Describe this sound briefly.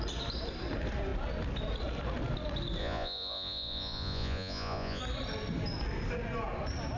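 A basketball being dribbled on a hardwood gym floor during a game, among players' and spectators' shouts, with the sound echoing in the large hall.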